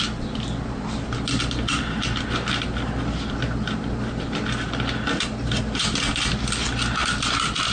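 Light, irregular clicks and taps of small metal hardware (washers, terminal and nut) being fitted onto the stud of a plastic automotive-style fuse block, with the block handled on the table. The clicks come in two denser clusters, one around one and a half seconds in and one near the end.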